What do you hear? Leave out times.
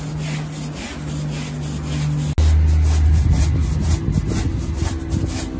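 A stiff-bristled push broom scrubbing degreaser-soaked car carpet and floor mats in rapid back-and-forth strokes.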